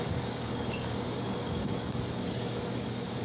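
A steady, high-pitched drone of insects, unbroken throughout, with a few faint clicks.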